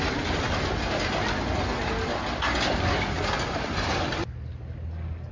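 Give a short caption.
A horse-drawn stagecoach passing close by on a dirt street: irregular hoof clops and the clatter of its wooden-spoked wheels and coach body.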